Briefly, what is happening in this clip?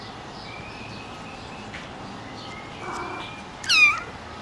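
Lynx hybrid kitten meowing.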